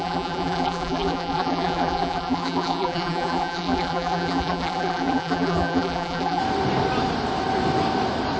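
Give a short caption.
Kobe Municipal Subway 3000 series train running: wheels rumbling on the rails under a steady electric motor whine.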